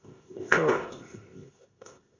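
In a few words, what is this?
handling noise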